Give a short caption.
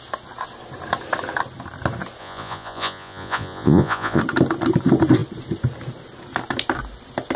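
Plastic Lego bricks clicking and knocking under the fingers as a small brick-built safe is handled and its sliding latch tile is pulled. The clicks are light, rapid and irregular, with a few sharper knocks.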